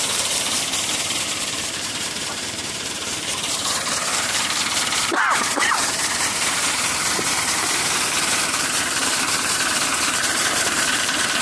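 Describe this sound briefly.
Farm tractor engine running steadily under a constant hiss.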